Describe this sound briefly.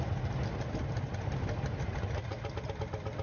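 Lanz Bulldog tractors' single-cylinder two-stroke hot-bulb engines running with a fast, even thudding beat that never lets up.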